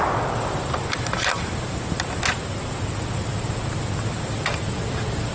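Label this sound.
suppressed rifle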